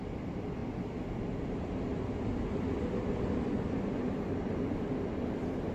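A train running at a station platform: a steady low noise that grows a little louder after about two seconds.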